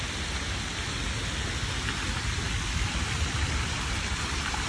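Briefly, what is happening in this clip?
Several fountain jets spraying up and splashing back into a shallow pool.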